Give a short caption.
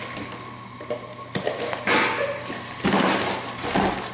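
Sucking and slurping a drink through a plastic straw from a fast-food paper cup, in a few noisy bursts.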